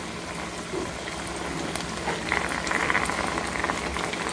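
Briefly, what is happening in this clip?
Cubes of tofu cooking in a pot of hard-bubbling liquid, a steady crackling bubble with small pops.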